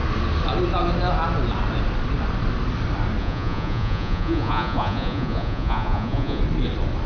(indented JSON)
{
  "title": "集福宮, Hsinchu City - In the square of the temple",
  "date": "2017-09-27 15:03:00",
  "description": "In the square of the temple, traffic sound, bird sound, Binaural recordings, Sony PCM D100+ Soundman OKM II",
  "latitude": "24.78",
  "longitude": "121.02",
  "altitude": "104",
  "timezone": "Asia/Taipei"
}